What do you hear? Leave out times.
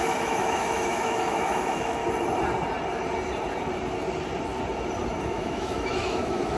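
C321 metro train accelerating away from the platform.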